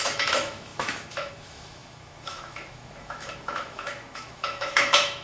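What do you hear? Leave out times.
Steel clinks and clanks of a HYTORC torque driver's sockets being handled and taken off the nuts of a bolted pipe flange. Several short knocks, each with a brief metallic ring.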